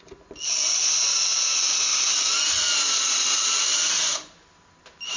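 Cordless drill-driver driving a wood screw into a built-in dishwasher's mounting hole. It gives a steady whine for about four seconds, stops briefly, then runs again near the end.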